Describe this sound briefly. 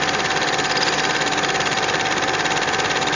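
8 mm film projector running: a steady mechanical whir with a constant high whine.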